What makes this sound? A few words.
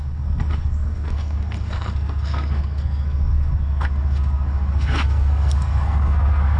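car engine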